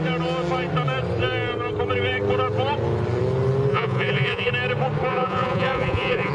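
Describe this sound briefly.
Several race cars on a dirt track with their engines revving hard.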